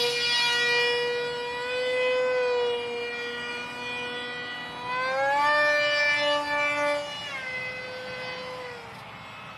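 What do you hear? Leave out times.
SU-47 Berkut R/C park jet's electric motor and propeller whining at a steady pitch.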